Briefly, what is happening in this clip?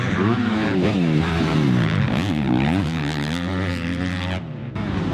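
Four-stroke motocross bikes revving hard on a dirt track, the engine pitch climbing and dropping over and over as the riders accelerate, shift and back off. The sound changes abruptly several times, jumping from one pass to another.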